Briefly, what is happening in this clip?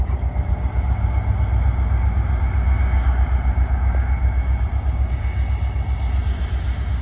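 Diesel-hauled passenger train pulling out. The locomotive's engine rumbles low under load, the wheels click over the rail joints, and the flanges squeal in high tones.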